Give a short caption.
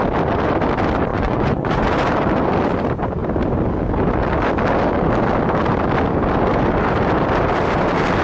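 Wind rushing over the microphone from a moving car, mixed with road and engine noise.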